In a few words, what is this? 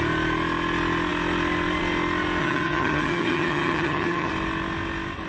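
engine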